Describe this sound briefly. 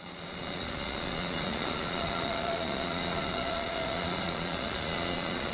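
Hyundai-Kia SKT21LMS CNC turning centre running, giving a steady machine whir made of several fixed tones.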